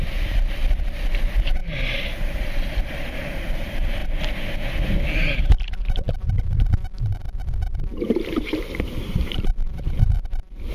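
Sea water sloshing and churning against the microphone of a waterproof camera in the surf, a loud low rumble. The sound turns muffled and gurgling in stretches as the camera dips underwater.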